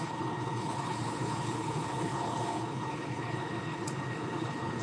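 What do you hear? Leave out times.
Wood lathe running at about 2,600 rpm with a steady whine, while a skew chisel shaves a glued pen blank wrapped in rubber bands. A high cutting hiss comes and goes as the chisel is pushed into the blank and drawn back.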